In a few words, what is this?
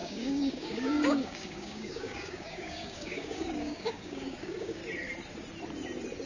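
pigeon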